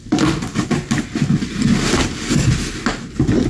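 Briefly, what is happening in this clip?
Scissors snipping into a taped plastic parcel wrapper, the plastic crinkling and rustling as it is handled and cut.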